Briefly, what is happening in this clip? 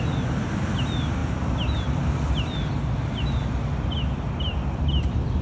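Distant diesel engine of a Mack side-loading recycling truck, a steady low rumble.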